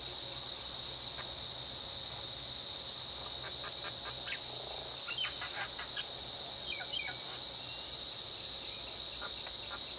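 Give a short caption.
Steady high-pitched drone of insects in the forest.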